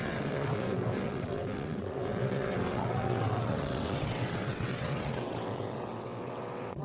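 Several motorcycle engines revving hard with wavering pitch as bikes launch off a drag-race start line and accelerate away. The sound drops off abruptly about six and a half seconds in.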